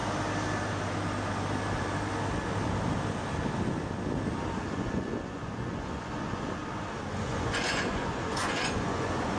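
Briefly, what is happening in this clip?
CAT TL1055 telehandler's diesel engine running steadily while its hydraulics retract and lower the boom.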